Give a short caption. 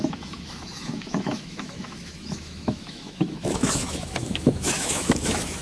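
Scattered crackles and rustles of grass and clothing rubbing close to the microphone.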